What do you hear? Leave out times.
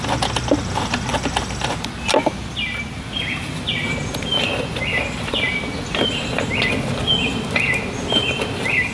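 Scattered sharp clicks and clinks of hand tools and metal parts as the starter on a Kawasaki FS691V mower engine is worked on by hand.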